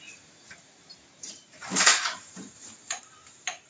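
A door being opened: a short rustling rush about halfway through, then a couple of sharp clicks near the end.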